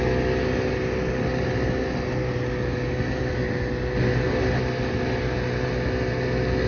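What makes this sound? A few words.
vehicle engine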